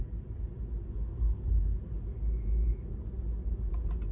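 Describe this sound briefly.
Car driving on a wet road, heard from inside the cabin.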